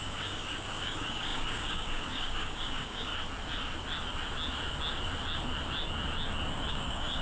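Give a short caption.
Night chorus of calling animals: rapid, evenly pulsed high-pitched calls repeating without a break, over a steady high-pitched hiss.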